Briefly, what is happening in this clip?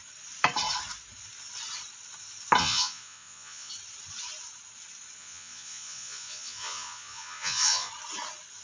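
Bihon rice noodles sizzling in a frying pan as they are tossed and stirred with a silicone spatula and a wooden spatula, with scraping and a few knocks of the utensils against the pan.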